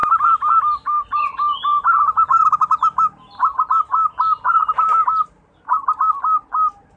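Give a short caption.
Zebra dove (perkutut) cooing: long runs of rapid, rolling repeated notes that break off several times with short pauses, over faint high chirps of other birds.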